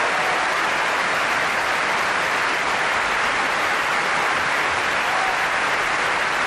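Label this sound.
audience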